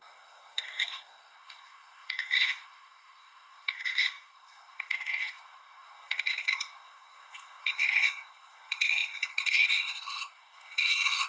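Metal spoon clinking and scraping against a ceramic plate, about eight strokes roughly a second and a half apart, each with a short ringing tone. Near the end the strokes come longer and closer together as the spoon scrapes the emptied plate.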